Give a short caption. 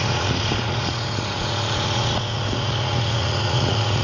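Leyland pulling tractor's engine running hard under load as it drags a weighted sledge.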